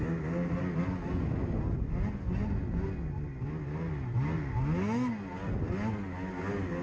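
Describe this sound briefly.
Snowmobile engine running hard under constantly changing throttle while the sled is ridden through snow.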